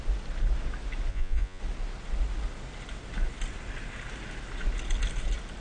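Mountain bike riding fast down a dirt trail, heard from a helmet camera: wind rumble on the microphone, which swells and falls, with scattered clicks and rattles from the tyres and bike over the ground.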